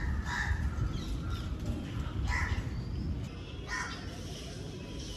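Crows cawing outdoors: three caws in quick succession, then two more single caws a few seconds later, over a steady low background rumble.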